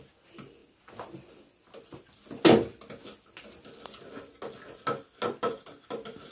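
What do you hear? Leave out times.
A spoon stirring baking soda into water in a plastic cup.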